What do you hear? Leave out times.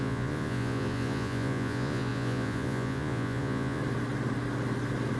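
Room tone: a steady low hum under an even hiss, unchanging throughout.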